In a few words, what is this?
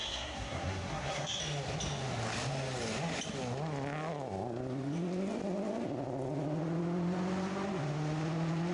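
rally car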